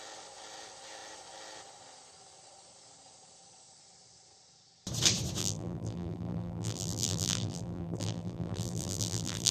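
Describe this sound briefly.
Hand sanding a spring-steel knife blade.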